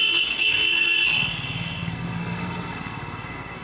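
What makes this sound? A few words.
car horn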